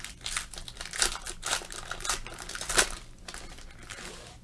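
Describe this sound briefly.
Foil wrapper of a Panini Prizm baseball card hobby pack crinkling and tearing as it is ripped open by hand.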